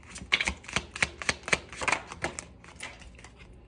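An oracle card deck being shuffled by hand: a quick, irregular run of sharp card clicks and flicks that thins out near the end.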